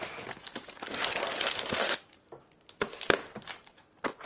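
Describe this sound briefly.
Cardboard packaging being unboxed by hand: a box sliding out of its sleeve, flaps and lids rubbed and knocked, with plastic bags crinkling.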